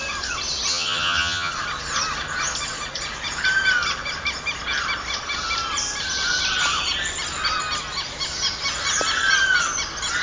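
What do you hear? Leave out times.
Wetland birds calling at once in a dense chorus of overlapping chirps and whistles, with one short arching call repeated again and again.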